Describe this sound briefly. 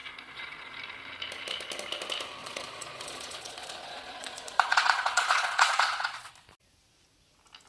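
A crowd of glass marbles rolling down a marble run, clattering and clicking against each other and against wavy wooden grooves and clear plastic channels and tubes.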